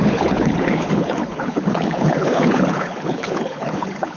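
Kayak paddle strokes in river water: irregular splashing and dripping from the paddle blades, with a sharper click just past four seconds.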